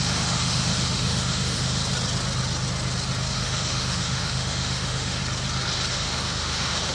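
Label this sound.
locomotive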